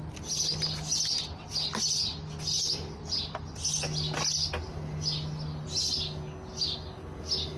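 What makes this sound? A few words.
bird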